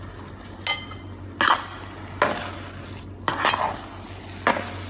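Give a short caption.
Stir-frying noodles and vegetables in a frying pan.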